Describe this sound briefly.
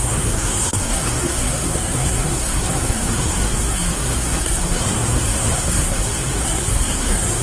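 Steady background noise from an open microphone: a low hum under an even hiss.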